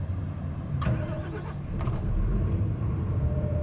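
Large Red-D-Arc diesel generator engine being started on the key: two sharp clicks about a second apart, then the engine catches and runs louder at low speed, with a steady whine coming in near the end.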